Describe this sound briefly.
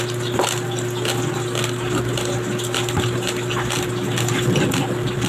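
Metal spoon scraping and scooping peanut butter out of a jar and setting it down on raw rice, with scattered soft clicks and taps over a steady low hum.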